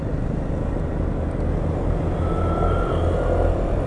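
Motorcycle on the move: a steady low rumble of engine and wind noise on the rider's microphone, with a faint thin whine about halfway through.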